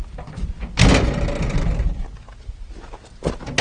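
Replacement pickup tailgate on a 2006 Ford F-250 slammed shut about a second in, a loud clang that rings on briefly, followed near the end by two sharp clicks of the tailgate latch and handle.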